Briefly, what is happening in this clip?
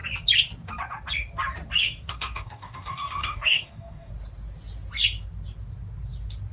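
Budgerigar warbling and chattering.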